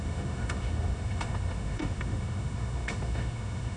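A few scattered sharp clicks and light knocks, about four in all, the loudest about two seconds in, over a steady low background rumble.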